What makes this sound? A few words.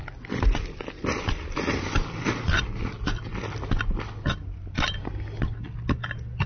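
tool on stone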